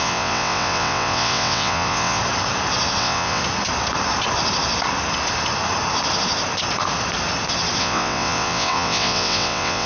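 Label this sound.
tennis ball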